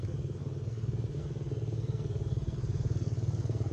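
A small engine running steadily with a fast, even pulse, getting a little louder near the end.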